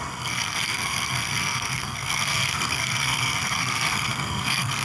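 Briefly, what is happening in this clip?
Motorcycle engine running under way, with wind rushing over the microphone.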